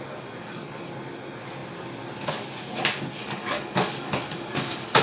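A spatula scraping and knocking against a butter container and baking dish as butter is scooped out. About halfway in, a string of short knocks begins, roughly one every half second.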